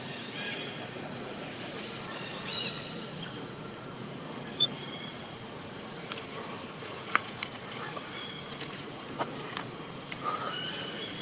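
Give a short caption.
Outdoor ambience: birds chirping here and there in short high calls over a steady background hiss, with a few sharp ticks.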